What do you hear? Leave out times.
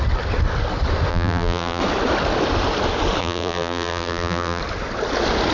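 Small waves washing against a riverbank.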